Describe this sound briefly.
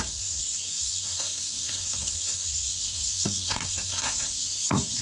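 Ulu-style knife cutting the heads off scaled bluegill on a plastic cutting board: irregular clusters of knocks and crunches as the blade goes through the backbone and strikes the board, over a steady high hiss.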